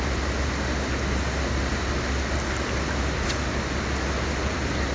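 A steady low rumble with a constant hiss over it, and a brief faint high squeal about three seconds in.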